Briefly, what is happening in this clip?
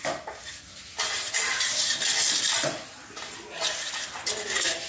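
Fingers wiping thick spice paste off a stainless steel plate: a run of irregular scraping strokes, with the metal plate rattling as it is tilted and handled.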